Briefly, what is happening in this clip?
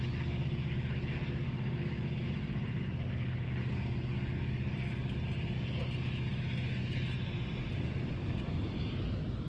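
Mountain bike rolling over a dirt track, heard from a handlebar-mounted action camera: a constant low rumble of tyres and wind on the microphone.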